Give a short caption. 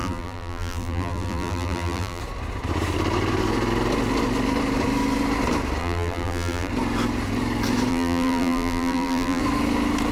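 Yamaha Ténéré 700's parallel-twin engine running as the bike is ridden along, with scattered short knocks.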